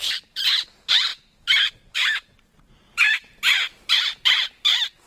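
A birder pishing: a run of harsh, breathy 'pish' sounds made through pursed lips to draw small birds in, about two a second, some with a squeaky edge. They come in two runs of about half a dozen each, with a short break about two seconds in, and stop about four and a half seconds in.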